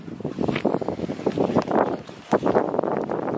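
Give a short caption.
Wind gusting over the camera microphone, an uneven rushing noise that rises and falls.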